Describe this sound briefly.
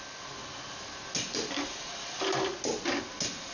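Automated pallet-conveyor production station running: a steady hum.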